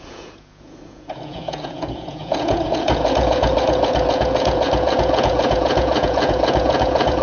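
Domestic sewing machine with a free motion foot, feed dogs dropped for free motion quilting, starting to stitch about one and a half seconds in, picking up speed, then running steadily with a rapid, even needle rhythm.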